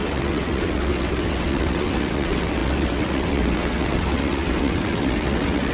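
Steady splashing rush of water pouring through a tall wooden fountain of troughs, buckets and wheels and falling down to a basin below.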